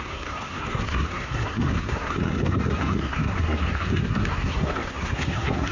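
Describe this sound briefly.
Steady trickling and splashing of water.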